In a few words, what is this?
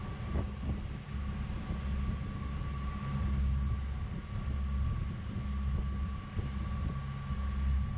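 boat engine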